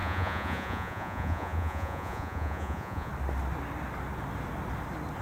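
Outdoor background noise: a steady low rumble with a faint hiss, swelling and dipping in level.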